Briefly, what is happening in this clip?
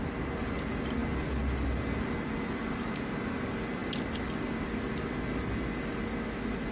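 A handful of faint, sparse clicks from a dimple pick working the pins of a pin-in-pin mortise lock cylinder under tension while the last unset pin is sought.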